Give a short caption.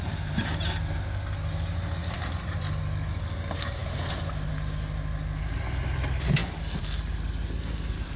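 Willys pickup rock crawler's engine running at low speed as the truck crawls over rocks, its pitch stepping up and down with the throttle.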